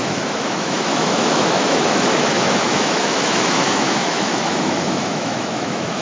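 Ocean surf breaking and washing up the sand: a steady rush that swells about a second in and eases slightly near the end.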